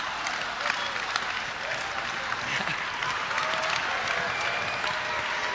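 Audience applauding steadily, with a few voices and some laughter among the clapping.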